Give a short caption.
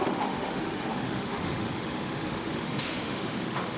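Semi-automatic PET bottle stretch blow moulding machine cycling: steady machine noise with sharp clanks of the pneumatic mould and valves.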